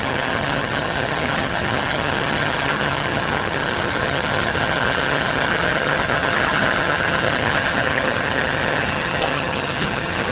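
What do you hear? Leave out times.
Forklift engine running steadily under a steady whine while it works a hydraulic boat-lift trailer.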